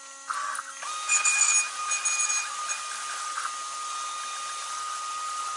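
Small CNC router spindle running with a steady whine while milling an acrylic part. From about half a second in, a steady hiss joins it from the nozzle aimed at the cutter.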